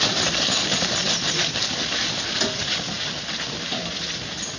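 Footsteps of a large group running on a dirt ground: a dense patter of many feet that fades steadily as the runners move away.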